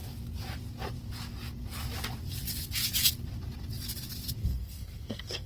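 Soft crunching and scratching of dry baking soda powder as nitrile-gloved hands press and set down cellulose sponges in a bowl, in a few short scrapes. The loudest crunch comes about two and a half seconds in. A low steady hum runs underneath.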